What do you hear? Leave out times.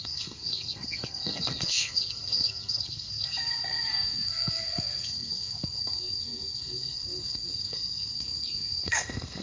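Farmyard chickens clucking, with a rooster crowing, over a steady high-pitched insect chirring. A few sharp knocks stand out.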